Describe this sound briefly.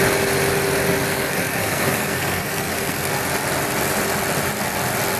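Felt-hat finishing machines running.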